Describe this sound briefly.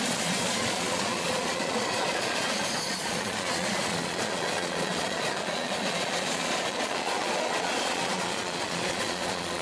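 Freight train cars rolling past close by, their wheels running steadily and loudly on the rails without a break.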